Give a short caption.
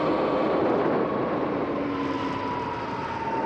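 Sur-Ron X electric dirt bike's motor and drivetrain whining as it accelerates.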